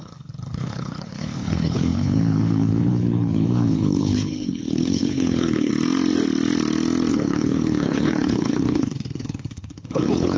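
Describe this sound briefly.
Dirt bike engines revving as the bikes climb a steep dirt trail.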